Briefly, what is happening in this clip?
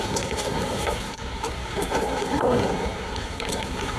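Spin-on diesel fuel filter being taken off by hand.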